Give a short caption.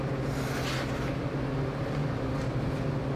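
Steady mechanical hum of running shop machinery.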